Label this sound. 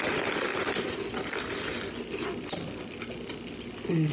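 snack bag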